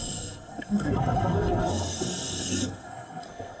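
Underwater sound of scuba divers breathing through their regulators: a hissing breath at the start and another about two seconds in, with a rumble of bubbling exhaust in between.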